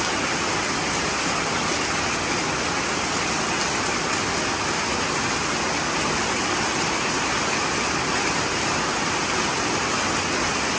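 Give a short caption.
Heavy rain pouring down, a steady, even hiss that does not let up.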